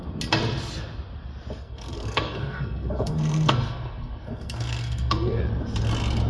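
Ratchet wrench clicking and knocking on a rusty exhaust clamp nut as it is worked in short strokes, a handful of sharp separate metallic clicks.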